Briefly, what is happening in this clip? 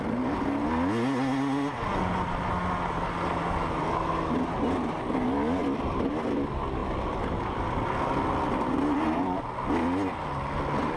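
Off-road racing engine at full effort, revving hard. Its pitch climbs steeply, drops, and climbs again over and over with throttle and gear changes.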